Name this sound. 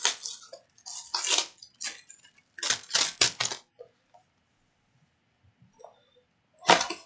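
plastic wrap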